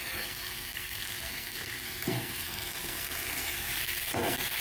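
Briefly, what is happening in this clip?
A burger sizzling between the hot plates of a 1000 W electric UFO burger press, a steady frying hiss, with several sharp clicks and knocks as the press is opened and the burger is handled.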